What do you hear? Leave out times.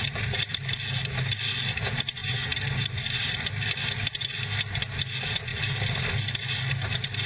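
Ford off-road race truck running at speed over a dirt course, heard from inside the cab: a steady engine drone mixed with constant rattling and clatter from the chassis over the rough ground.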